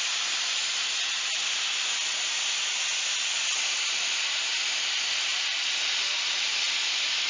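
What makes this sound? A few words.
steam locomotive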